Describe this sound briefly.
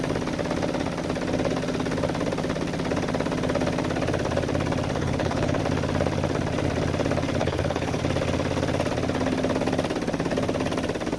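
An older vehicle's engine idling steadily as it warms up after a cold start, heard from inside the cabin.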